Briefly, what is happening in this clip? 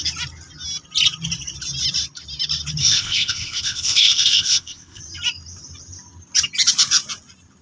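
Zebra finches and their nestlings chirping in a nest box: a dense, rapid chatter of high-pitched calls.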